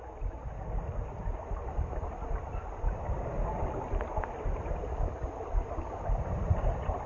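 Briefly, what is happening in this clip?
Muffled underwater water noise heard through a submerged camera's waterproof housing: a low, uneven rumble of water moving past as it is pushed along, with scattered small clicks and knocks.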